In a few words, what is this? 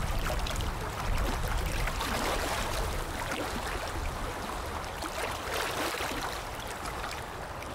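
rain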